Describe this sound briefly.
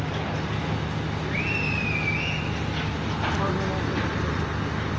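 Steady engine hum and street noise.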